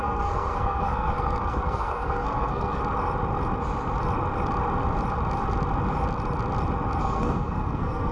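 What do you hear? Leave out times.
Steady rush of wind buffeting the microphone of a camera on a moving bicycle, over a continuous road hum from tyres and nearby freeway traffic.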